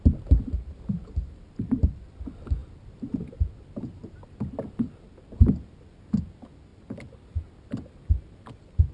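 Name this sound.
hull slap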